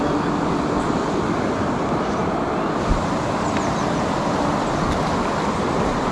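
Steady rushing of river water, with one brief low thump about three seconds in.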